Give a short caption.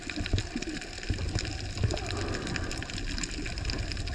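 Underwater ambience heard through a camera's waterproof housing: a steady muffled rush of water with scattered low thuds.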